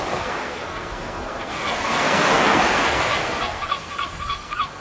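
Steady outdoor rushing noise that swells about two seconds in and then eases off. In the second half a bird calls in a quick run of short chirps, about four to five a second.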